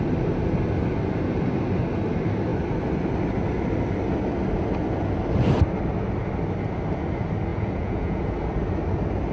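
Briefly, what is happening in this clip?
Car driving slowly over a snow-packed road, heard from inside the cabin: a steady low rumble of engine and tyres.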